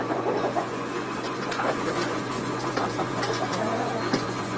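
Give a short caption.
Hens pecking and scratching at petals on the coop's litter floor, a scatter of small taps, with soft short clucks now and then. A steady low hum runs underneath.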